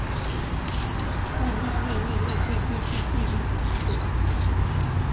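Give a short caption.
Outdoor ambience.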